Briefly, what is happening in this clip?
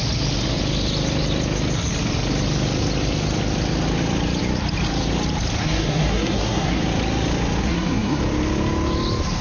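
Go-kart's 9 hp engine running hard through a race lap. Its pitch climbs and falls.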